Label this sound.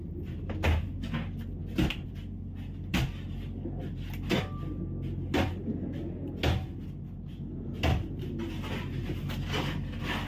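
knocking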